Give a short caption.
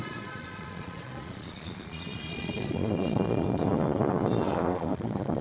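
Road traffic with drawn-out car horn honks over the engine rumble.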